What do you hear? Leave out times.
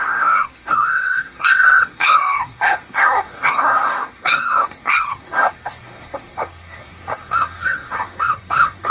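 Collie puppies about three weeks old whimpering and yelping.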